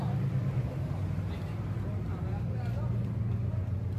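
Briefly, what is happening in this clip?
An engine running steadily at idle, a continuous low drone, with voices in the background.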